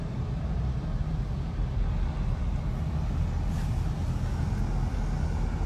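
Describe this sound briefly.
Steady low rumble of a car heard from inside its cabin.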